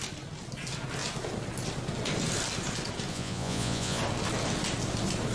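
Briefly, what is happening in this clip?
Thin Bible pages being leafed through and turned close to a pulpit microphone: a continuous papery rustle with many quick flicks.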